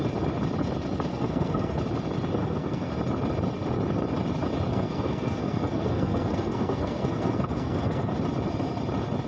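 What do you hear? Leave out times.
Steady rush of wind and wheel-on-rail rumble from a fast-moving passenger train, heard from outside the coach side at an open door or window.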